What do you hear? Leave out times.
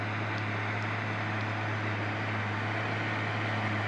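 New Holland M135 tractor's six-cylinder diesel running steadily under load while ploughing, slowly getting louder.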